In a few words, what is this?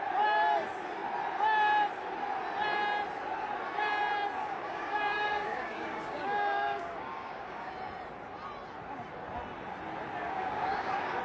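crowd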